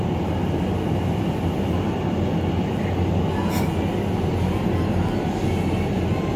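Vertical wind tunnel for indoor skydiving running at flying speed: a loud, steady, deep rush of air from the tunnel's fans.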